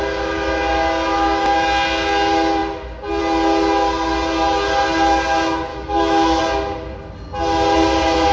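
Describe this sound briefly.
Diesel locomotive's multi-chime air horn sounding for a grade crossing.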